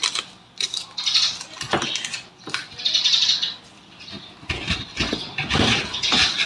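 Wooden pestle knocking and grinding chili spice paste in a wooden mortar, in irregular scraping strokes that come thick and fast in the second half. Before that, a few light clicks and short rustles as seasoning powder is shaken in from a sachet.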